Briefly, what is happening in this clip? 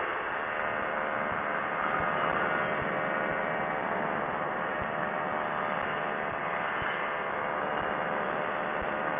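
Quicksilver ultralight's engine and pusher propeller running steadily at flight power, a constant drone mixed with the rush of wind over the open airframe.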